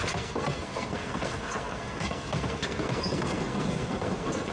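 Passenger coaches of a Strasburg Rail Road train rolling past, their steel wheels clicking and knocking on the rails in a quick, uneven run of sharp clicks over a steady rumble.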